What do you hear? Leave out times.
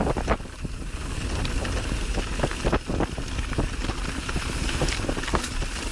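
Mountain bike ridden over a dirt singletrack: steady wind buffeting on the camera microphone, with tyre-on-dirt noise and frequent short rattles and knocks from the bike over bumps and stones.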